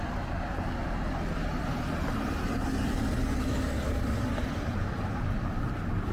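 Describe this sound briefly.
Road traffic going by.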